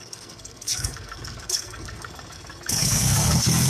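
Mahindra 275 TU tractor's diesel engine running at a low, even idle, then revving up sharply about three seconds in, much louder and with a strong hiss on top of the rumble.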